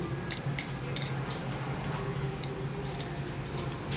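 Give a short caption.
Chopsticks mixing sauce-coated instant noodles in a bowl: scattered light clicks of chopsticks against the bowl among wet squishing of the noodles, over a steady low hum.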